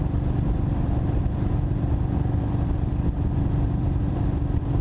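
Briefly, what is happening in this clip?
2007 Kawasaki Vulcan Mean Streak's V-twin engine running at a steady freeway cruise, its pitch holding even.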